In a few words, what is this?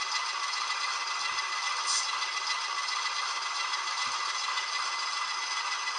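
model locomotive sound decoder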